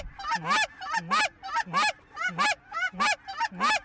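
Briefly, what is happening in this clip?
Goose calls blown by hunters in a constant run of rapid, evenly spaced honks and clucks to work a large flock of Canada geese.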